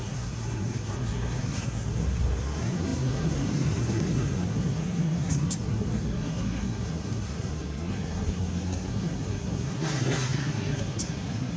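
Steady low background rumble with a short pitched toot, like a distant vehicle horn, about ten seconds in, and a few sharp clicks.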